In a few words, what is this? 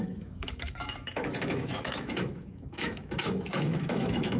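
tin snips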